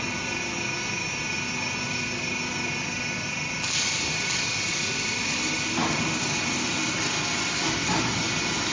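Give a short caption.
Hydraulic plate flip machine running, its pump motors giving a steady hum while the steel tilting arms move, with a few metallic knocks.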